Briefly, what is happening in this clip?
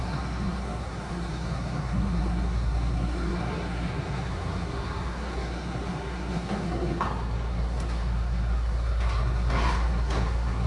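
Diesel engine of a hydraulic excavator running steadily as it digs.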